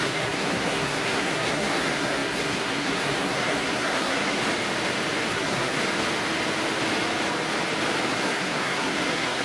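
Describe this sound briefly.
Steady running noise of a food-processing factory floor, with machinery and ventilation running together and a faint high whine held throughout.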